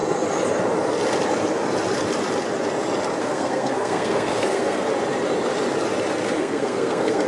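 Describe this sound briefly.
Hurricane Odile's wind heard from inside a boat's cabin.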